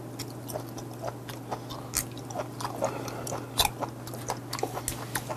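Close-up chewing of raw stalked sea squirt (dolmeongge): soft mouth clicks and smacks a few times a second, one louder about three and a half seconds in, over a low steady hum.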